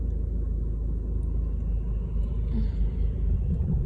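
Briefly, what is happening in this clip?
Steady low engine and road rumble of a diesel car being driven, heard from inside the cabin.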